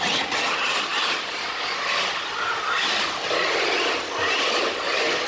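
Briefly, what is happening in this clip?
Radio-controlled cars, a Traxxas TRX4 among them, drifting on the workshop floor: a rasping scrub of tyres sliding sideways, rising and falling in uneven surges.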